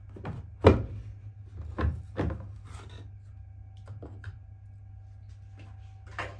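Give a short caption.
Plastic clacks and knocks from a top-loading washing machine's detergent dispenser drawer being pulled out and handled with a plastic scoop: about six short knocks.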